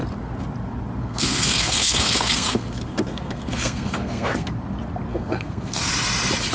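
Garden hose spray nozzle spraying water in two bursts of about a second and a half each, a steady hiss that starts and stops abruptly.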